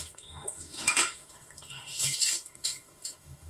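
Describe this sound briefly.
Soaked, drained rice tipped into a pressure cooker onto wet tomato masala, in several short pours.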